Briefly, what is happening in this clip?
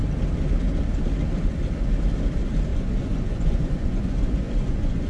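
Car driving at steady speed: a continuous low rumble of road and engine noise.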